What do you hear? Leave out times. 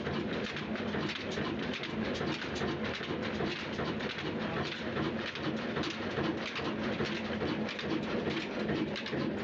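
Newshahi horizontal diesel engine with a big flywheel running steadily under belt drive: a loud, continuous mechanical rumble with dense clattering.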